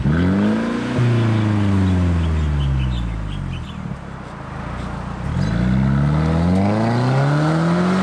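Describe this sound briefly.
Mercedes-Benz C300 coupe's 2.0-litre turbocharged four-cylinder free-revving over and over, each rev climbing sharply and falling back.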